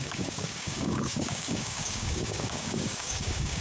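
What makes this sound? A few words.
fieldfare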